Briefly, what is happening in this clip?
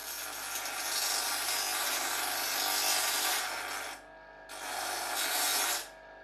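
Bench grinder running.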